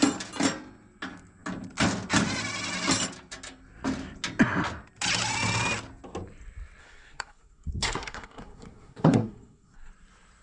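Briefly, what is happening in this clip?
Scrap metal being worked apart by hand.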